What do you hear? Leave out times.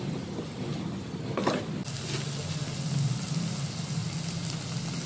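Mint and coriander leaves frying in oil in a pan, stirred with a wooden spatula that knocks and scrapes against the pan in frequent sharp clicks.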